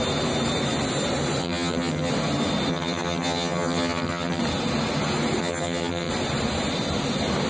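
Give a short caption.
Cordless stick vacuum running steadily, its motorised brush head pushed over a shag rug: an even rush of air with a high, steady whine.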